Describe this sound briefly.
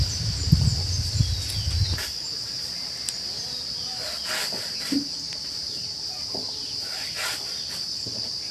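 Insects trilling in a steady, high, continuous drone, with scattered faint clicks.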